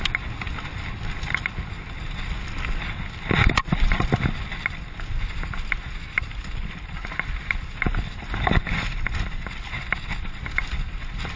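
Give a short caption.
Mountain bike ridden fast down a rough dirt trail: tyres rumbling and the bike rattling and clattering over bumps and roots, with a few harder knocks.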